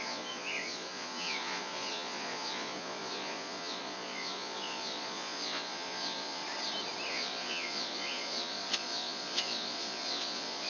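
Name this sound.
insects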